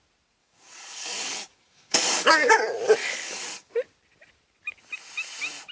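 An animal call with a wavering pitch, about two seconds in and lasting a second and a half, followed by a short blip and a few faint high chirps near the end.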